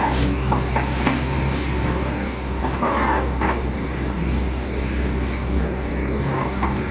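Excavator diesel engine running steadily with a low rumble, with a few short knocks over it.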